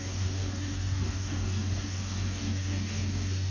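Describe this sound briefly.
Laser welding machine with robot running.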